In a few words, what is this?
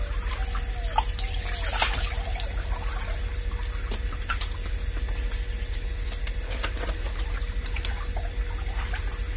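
water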